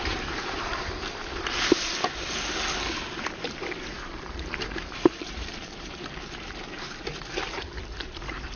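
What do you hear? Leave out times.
Chicken and shredded palm fruit cooking in a large aluminium pot over a wood fire, a steady sizzling, bubbling hiss, stirred with a metal ladle that clicks now and then against the pot.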